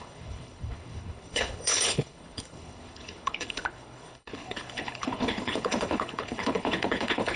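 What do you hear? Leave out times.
Eggs being beaten in a glass bowl.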